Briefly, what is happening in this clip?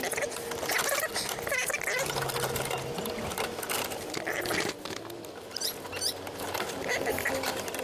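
Small metal parts of a propane fridge burner assembly being handled and refitted, with clicks, taps and light scrapes as the gas-line fitting is worked by hand.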